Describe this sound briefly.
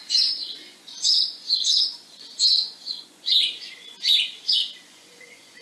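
A recording of house sparrow calls played back.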